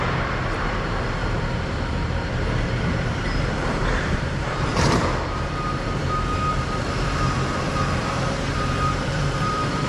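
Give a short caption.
Engine running steadily.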